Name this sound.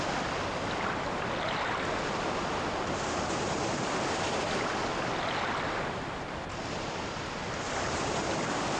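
waves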